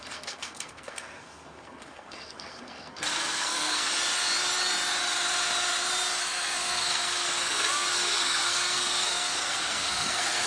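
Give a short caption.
A few faint clicks.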